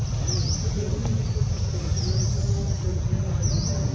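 A bird repeating a short, high call that dips and then rises in pitch, about once every second and a half, over a steady high hum and a low background rumble.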